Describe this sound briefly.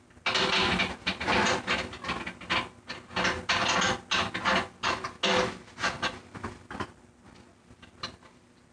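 Metal hardware of a snare drum being handled while a new head is fitted: irregular clicking, scraping and rattling of the hoop, lugs and tension rods in bursts with short pauses.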